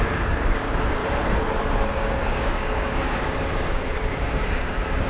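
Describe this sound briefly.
Motorcycle riding at steady speed: heavy wind noise on the microphone over a steady engine hum, with no change in pace throughout.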